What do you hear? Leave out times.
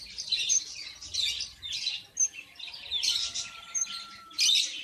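Red avadavats (strawberry finches) chirping and twittering in a cage, in bouts of rapid high chirps separated by short pauses.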